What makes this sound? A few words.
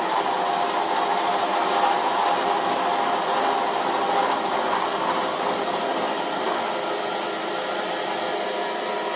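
milling machine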